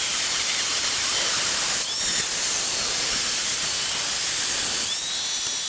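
Corded angle grinder with a cut-off wheel cutting through a metal pipe, a steady hissing grind. A higher motor whine comes through briefly at the start, about two seconds in, and again near the end as the wheel eases in the cut.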